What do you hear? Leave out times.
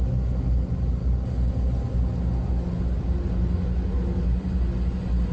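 Steady low rumble of a moving car heard from inside the cabin: road and engine noise.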